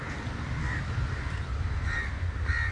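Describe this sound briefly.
Crows cawing over and over, many short harsh calls close together, over a low rumble of surf from the sea nearby.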